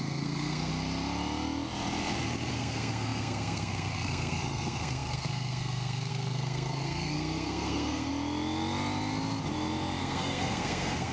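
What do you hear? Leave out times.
2018 KTM 790 Duke's 799 cc parallel-twin engine revving up and easing off again and again while riding, heard from onboard with steady wind noise.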